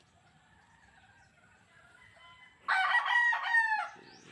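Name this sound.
rooster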